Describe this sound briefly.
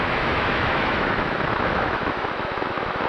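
Loud rush of wind over the onboard camera's microphone on an RC flying wing in flight, with a faint steady whine from its Sunnysky 2212 brushless motor and propeller underneath.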